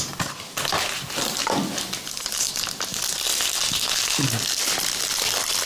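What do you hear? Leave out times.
Cellophane wrap and a gold foil trading-card pack crinkling and tearing as they are opened by hand.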